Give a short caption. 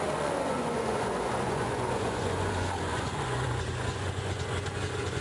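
Arctic Cat Crossfire 8 snowmobile's two-stroke twin with a Speedwerx aftermarket pipe, running just after its first start following engine work. It idles and is revved in short blips.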